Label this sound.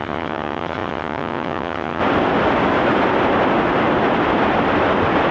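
birds, surf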